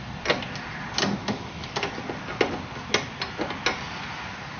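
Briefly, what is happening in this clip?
Irregular sharp metal clicks and light knocks, about a dozen, from a ride-on mower's tie rod end being worked into the steering arm at the front wheel.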